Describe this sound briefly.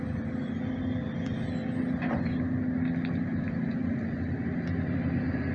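Diesel engine of a Sumitomo SH300 hydraulic excavator running steadily under working load while it digs and swings, with a few faint knocks.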